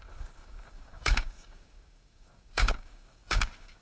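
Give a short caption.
A hunting gun firing at a hare.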